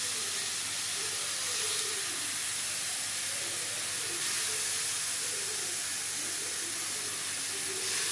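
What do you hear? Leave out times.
Marinated chicken pieces sizzling as they fry in a hot oiled pan, a steady hiss that flares up a couple of times as more pieces are laid in.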